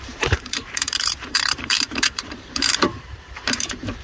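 Ratchet wrench clicking in short, irregular bursts as it is worked back and forth on a brake caliper's bleed nipple while the brakes are being bled.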